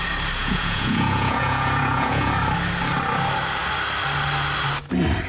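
Cordless drill running at speed with a cleaning attachment in the hub's ball joint bore, scouring it so the new ball joint will sit flat. It stops abruptly about five seconds in, with a brief clatter just after.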